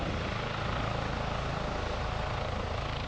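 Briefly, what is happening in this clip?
Helicopter running nearby, a steady, loud rotor and engine noise with a deep rumble that keeps an even level throughout.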